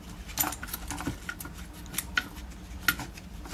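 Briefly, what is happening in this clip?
Small metal clicks and clinks from a DOM iX dimple lock cylinder and its key being handled while a shim is worked in around the plug.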